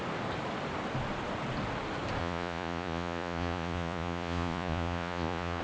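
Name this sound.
river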